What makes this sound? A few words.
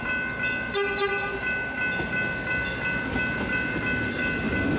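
crossing bell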